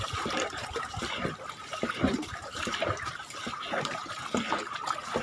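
Small waves lapping and splashing at the lake's edge, a run of irregular little splashes against the shore and a moored canoe hull.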